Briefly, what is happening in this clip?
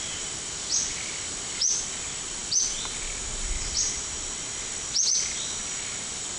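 Outdoor woodland ambience: a steady high insect drone.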